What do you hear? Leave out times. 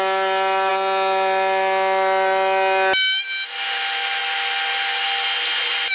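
Table-mounted router running at speed with a steady whine.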